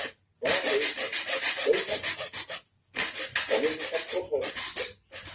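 Hand-held saw blade sawing through the pleated paper and edge of a car cabin air filter in rapid back-and-forth strokes, with short pauses about half a second in, around two and a half seconds in and near the end.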